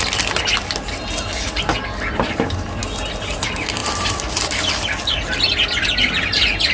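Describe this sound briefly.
Foil and plastic candy wrappers crinkling and crackling irregularly as chocolate bars are unwrapped and handled.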